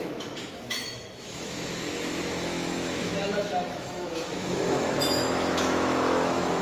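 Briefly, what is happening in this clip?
Voices and a steady machine hum.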